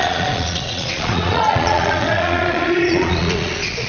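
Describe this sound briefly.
Basketball game in a gym hall: a ball bouncing on the hardwood floor, along with indistinct players' voices and calls, all echoing in the hall.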